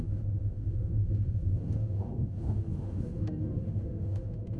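Aerial ropeway cabin running along its cable, heard from inside the cabin: a steady low rumble with a faint constant hum above it and a few light ticks.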